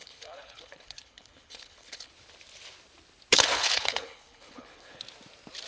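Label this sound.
shotgun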